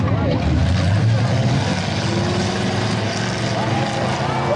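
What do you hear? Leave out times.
Engines of demolition-derby pickup trucks running and revving in the arena, with voices mixed in.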